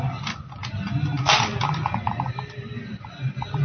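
Small plastic clicks and rattles as the fuel level sender connector on a fuel pump module is worked loose by hand, with one sharp click about one and a half seconds in.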